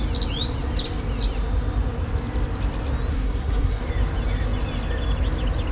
Lindlarer Str., Lohmar, Deutschland - Bienen im Weissdorn, Vögel mit Kreissäge
It is located near a forest and a field. The bees enjoy themselves in the hawthorn. Recordet with Zoom H4n on bench in our garden.